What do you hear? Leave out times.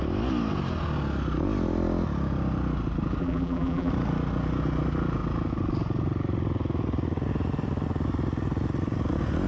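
Dirt bike engine revving up and down as the bike is ridden hard over a dirt track, its pitch rising and falling again and again.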